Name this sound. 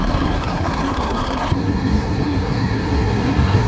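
bus and tram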